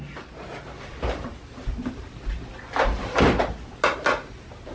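A few scattered household knocks and clunks, like cupboards or drawers being handled. The loudest comes a little over three seconds in, followed by two sharp clicks close together.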